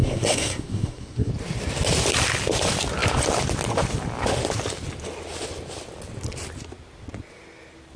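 Footsteps crunching on dry leaves, twigs and wood chips, irregular and fading away over the last few seconds.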